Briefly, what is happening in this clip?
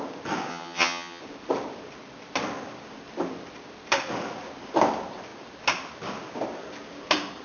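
Steady walking on a hard floor.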